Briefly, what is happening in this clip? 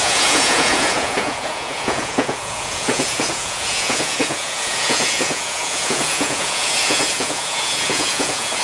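JR Freight EF65 electric locomotive and its container freight train passing on a curve.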